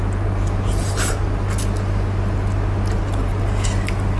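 Soft mouth noises of someone eating a mouthful of instant noodles, a few short faint sounds spaced apart, over a steady low hum.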